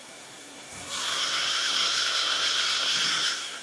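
CNC router with an automatic tool changer: a loud, high-pitched hissing whine starts about a second in and fades after about two and a half seconds, as the machine shuts down and takes the tool out of the spindle.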